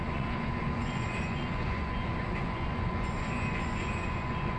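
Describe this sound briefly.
A small boat's engine running steadily under way, a continuous mechanical drone with a constant thin whine through it.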